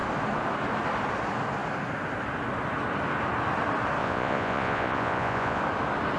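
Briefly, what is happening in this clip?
Jet airliner engines.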